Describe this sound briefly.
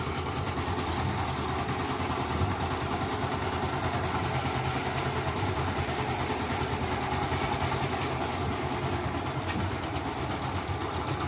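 Two-wheel power tiller's single-cylinder engine running as it tows a loaded trailer, a fast, even beat of firing strokes.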